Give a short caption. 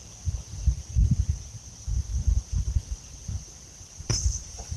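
Outdoor ambience: irregular low gusts of wind buffeting the microphone under a steady faint high insect drone.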